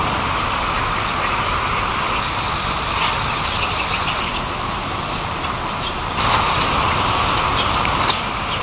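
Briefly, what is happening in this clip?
Outdoor park ambience.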